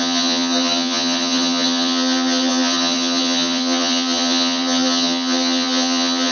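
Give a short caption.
Cuisinart DBM-8 Supreme Grind electric burr mill grinding whole coffee beans. After scattered clicks and rustles.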